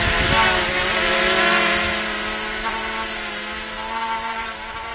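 Hubsan Mini Pro quadcopter drone hovering close by, its motors and propellers giving a steady buzzing whine with several pitched tones that waver slightly, a little louder in the first two seconds. The owner hears vibration coming from one of its arms.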